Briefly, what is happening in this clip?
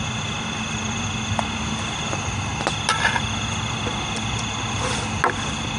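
Steady high-pitched insect trilling over a low hum, with scattered sharp clicks and knocks.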